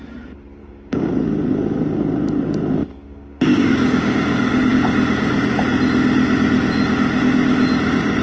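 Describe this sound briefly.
Segway Ninebot GoKart Pro's sound speaker playing a simulated vehicle engine sound, one of its selectable sound modes.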